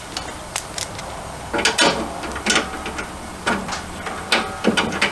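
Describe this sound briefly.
Irregular light metallic clicks and taps of a wrench working a brass gas-hose fitting tight on the back of a MIG welder, with a few sharper clacks among them.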